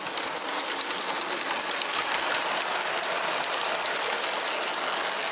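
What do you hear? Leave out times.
Gauge 1 live-steam locomotive running with its train on a garden track: a rapid beat of steam exhaust mixed with the clatter of wheels on rail.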